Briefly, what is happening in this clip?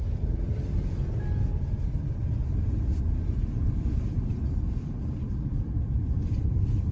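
Car driving slowly, with a steady low road and engine rumble heard from inside the cabin.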